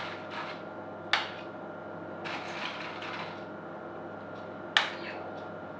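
A spoon scraping cream cheese out of a bowl and dabbing it onto tortilla chips, with two sharp clinks of the spoon against the dish, about a second in and again near five seconds.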